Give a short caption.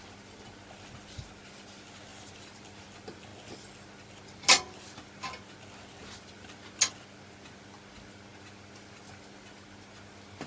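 A paintbrush knocking against the rim of a metal paint tin: about ten sharp clinks with a short metallic ring, irregularly spaced, over a faint steady hum.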